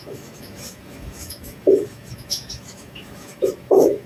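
Marker pen writing on a whiteboard: a run of short, faint scratchy strokes as letters are drawn.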